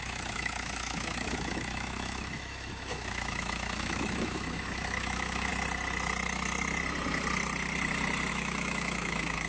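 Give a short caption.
Eicher 380 tractor's diesel engine running steadily under load as it pulls a cultivator through wet soil.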